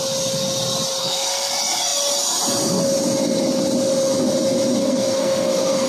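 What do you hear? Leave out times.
A small shop vacuum with a hose blows air into the intake of a homemade jet engine, giving a steady motor whine under rushing air.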